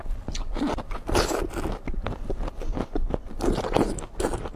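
Boiled bamboo shoot being peeled by hand, its fibrous sheath layers tearing and scraping off in short irregular bursts, then bitten into and chewed, close to the microphone.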